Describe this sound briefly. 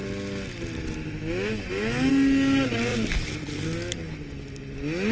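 Mountain snowmobile's two-stroke engine revving up and down under throttle in deep powder.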